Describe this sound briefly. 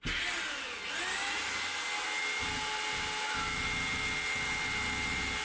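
Corded electric drill boring into a wall, its motor whining at a steady pitch under load. First a short run.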